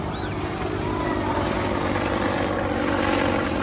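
Steady rumble of a jet airplane climbing away after takeoff, swelling slightly about three seconds in.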